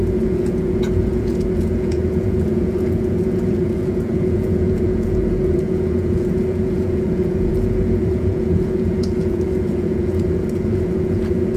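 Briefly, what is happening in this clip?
Oil bubbling and sizzling around food rolls deep-frying in a pot, over a steady electrical hum, with a few light clicks of utensils.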